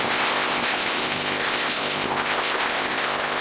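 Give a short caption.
Loud, steady rush of wind over the microphone on a roller coaster train speeding down the first drop of the Titan hypercoaster and through its course. A brief high-pitched cry sounds just as the drop begins.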